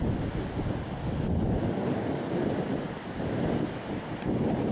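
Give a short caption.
Strong wind buffeting the microphone: a low rumble that swells and dips in gusts.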